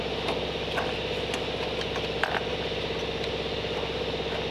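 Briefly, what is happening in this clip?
Plastic wiring connectors being handled and pushed onto a car's control unit.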